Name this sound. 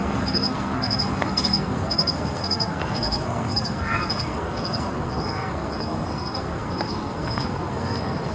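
insect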